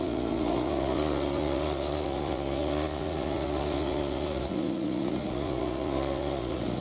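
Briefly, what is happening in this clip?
Quad (ATV) engine running hard under way on a rough dirt track, its pitch rising and falling over and over as the throttle opens and closes.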